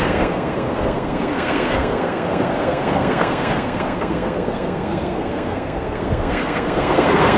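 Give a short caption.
Ocean surf washing and foaming over jetty rocks, surging louder several times, with wind buffeting the microphone.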